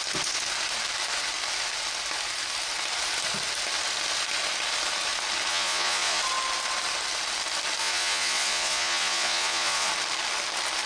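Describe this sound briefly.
Cut green beans and spinach sizzling in a hot frying pan, a steady hiss with a few short knocks.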